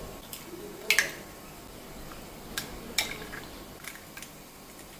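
Eggs being cracked open into a small bowl: a few short, sharp cracks of eggshell, the loudest about a second in and about three seconds in, with fainter taps between.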